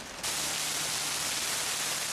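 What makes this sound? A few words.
rain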